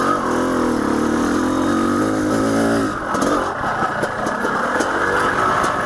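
A 1991 Honda CR500's two-stroke single-cylinder engine running hard on the throttle as the dirt bike is ridden, easing off briefly about three seconds in and then pulling again.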